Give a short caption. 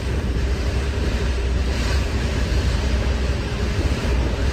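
Passenger ferry under way: a steady low engine rumble with a constant hum, wind buffeting the microphone, and water rushing past the hull.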